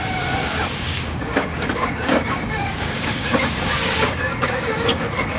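Radio-controlled scale rock crawler's electric motor and geared drivetrain whining as it crawls over rocks, with a steady whine in the first second, then irregular knocks and scrabbling of the tires and chassis on stone.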